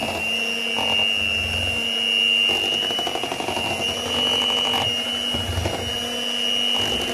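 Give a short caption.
Electric hand mixer running steadily, its beaters whisking a thin rice-flour batter in a bowl, with occasional short knocks.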